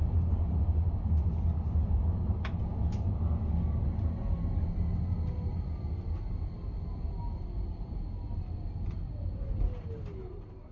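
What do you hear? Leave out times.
Tram running along the rails, a heavy low rumble of wheels and running gear.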